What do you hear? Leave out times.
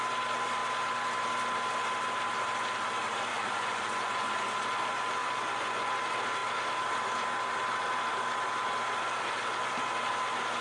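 Grizzly G4003G lathe running slowly while a knurling tool rolls a diamond knurl into a leaded brass rod under power feed: a steady mechanical drone with a constant high whine.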